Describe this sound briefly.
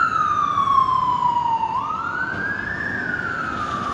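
Emergency vehicle siren wailing.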